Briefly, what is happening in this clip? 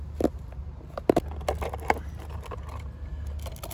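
Small folding metal gas stove burner being packed into its hard red plastic case: scattered light clicks and scrapes of metal against plastic.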